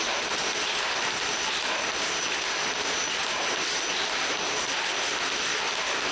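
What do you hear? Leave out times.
Wheelchair double-drum fatigue test machine running, its drums turning under the wheelchair's wheels: a loud, steady, dense clattering noise with a faint steady high whine.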